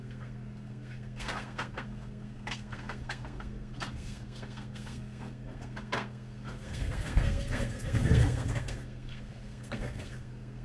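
Scattered small clicks and knocks of parts and tools being handled, with a few louder low thumps about seven and a half seconds in, over a steady low electrical hum.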